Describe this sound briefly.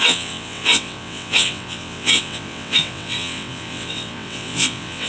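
Repeated sharp knocks of a machete's back striking the top of a bamboo stake, driving it into the ground.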